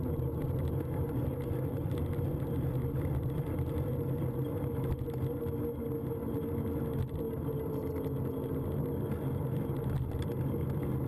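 Steady, loud wind rumble and tyre noise on a bicycle-mounted action camera's microphone while riding along asphalt.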